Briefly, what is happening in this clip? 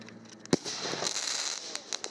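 Consumer fireworks going off.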